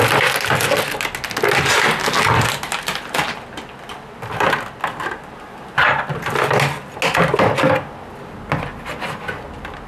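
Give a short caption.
Clear plastic packaging film and a thin plastic blister tray being handled and pulled apart. It comes as irregular bursts of crinkling and crackling, with several sharp single clicks and taps in between.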